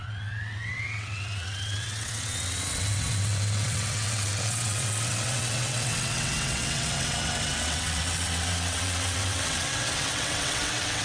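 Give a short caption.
SAB Goblin Kraken 580 electric RC helicopter, its Xnova 4025 motor and rotor spooling up.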